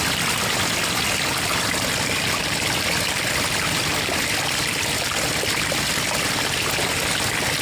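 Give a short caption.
Floodwater running and trickling steadily, with many small patters and splashes through it.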